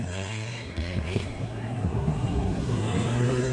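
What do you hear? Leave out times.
Vintage enduro motorcycle engines revving up and down as the bikes accelerate and shift on a dirt course, the pitch rising and falling again and again.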